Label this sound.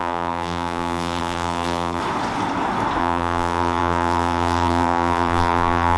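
water spray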